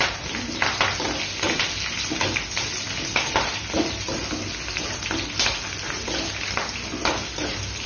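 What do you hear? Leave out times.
Hot oil sizzling and crackling in a kadai as curry leaves fry in a tempering with onion and garlic.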